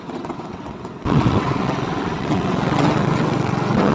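A vehicle engine running steadily close by. It cuts in suddenly about a second in, after a short stretch of quiet outdoor background.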